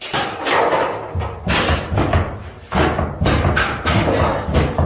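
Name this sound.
demolition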